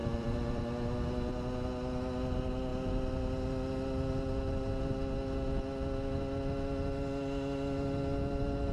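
Two-stroke engine of a motorized bicycle running hard at high revs under load. Its pitch climbs slowly and steadily as the bike gains speed.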